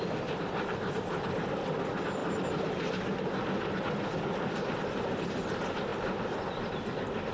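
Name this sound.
steam locomotive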